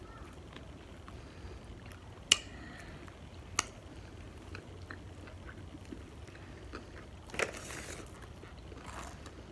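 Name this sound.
paper wrapper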